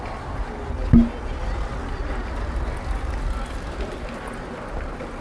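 City street ambience with a steady low rumble, and a single sharp knock a little over half a second in.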